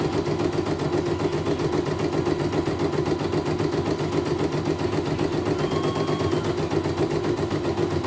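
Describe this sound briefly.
CNY computerized embroidery machine stitching a design: the needle bar runs in a fast, even rhythm while the embroidery hoop moves the fabric under the needle.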